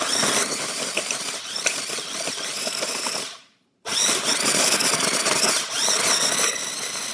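Small Cuisinart food processor grinding chunks of horseradish root, run in two bursts of about four seconds each with a brief stop about three seconds in.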